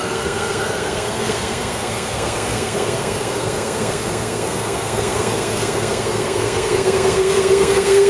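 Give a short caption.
Keio Line electric commuter train pulling out of the station and accelerating past.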